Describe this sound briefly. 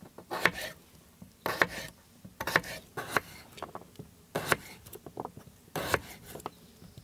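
Small knife cutting raw potato into chunks over a wooden cutting board.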